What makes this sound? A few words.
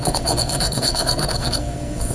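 scratch-off ticket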